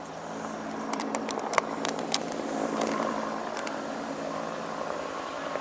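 Propeller engine of a small aircraft droning steadily overhead, with a few sharp clicks about one and a half seconds in and again near the end.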